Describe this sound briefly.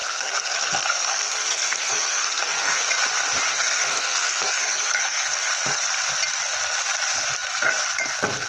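Chopped tomatoes and browned onions sizzling in hot oil in a pan as they fry, a steady hiss. Through it come scattered clicks and scrapes of a spoon stirring against the pan.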